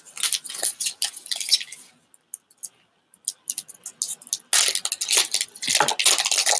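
Foil wrapper of a trading-card booster pack crinkling as it is handled, with scattered crackles, then a dense, louder crackling from about four and a half seconds in as the wrapper is torn open and the cards pulled out.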